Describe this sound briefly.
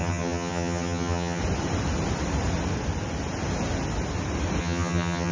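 Small waterfall pouring over a low rock ledge close by: a steady, loud rush of falling white water.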